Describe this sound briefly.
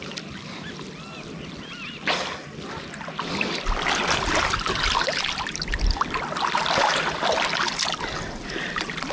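Shallow muddy water sloshing and splashing in irregular bursts as someone wades through it.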